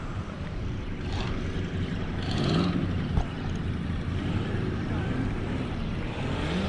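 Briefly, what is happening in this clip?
Mud-bog truck engine revving hard, its pitch swinging up and down again and again as it is driven through the mud pit.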